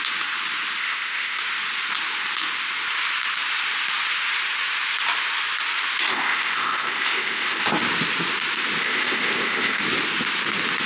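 Wood fire burning in a wood stove, crackling with irregular pops and snaps over a steady hiss, with a couple of louder snaps about six and eight seconds in.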